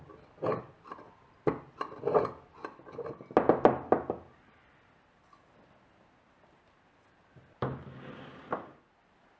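Steel screwdriver scraping and knocking dried carbide residue out of a carbide lantern's brass canister: a quick series of scrapes and sharp clicks, the loudest about three and a half seconds in. Near the end, a short scrape and a knock as an item is set down on the wooden bench.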